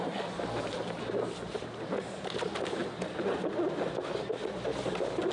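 Grappling on gym mats: irregular thuds and slaps of bodies and hands hitting the mat, with a few sharper impacts about a second and a half, two, and four seconds in.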